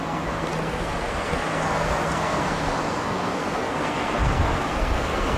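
Urban street traffic noise: a steady hum of road vehicles. A short low rumble comes about four seconds in.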